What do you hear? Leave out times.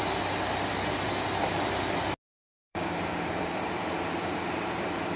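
KiHa 185 diesel railcar rolling slowly into the platform and stopping, its diesel engines running throughout.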